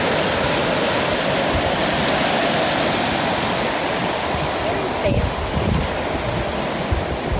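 Steady rush of ocean surf mixed with wind on a sandy beach. About five and six seconds in, two brief low buffets of wind hit the microphone.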